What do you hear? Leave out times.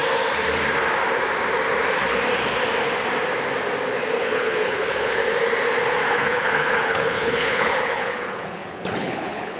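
Go-kart engines running loudly as karts lap the track.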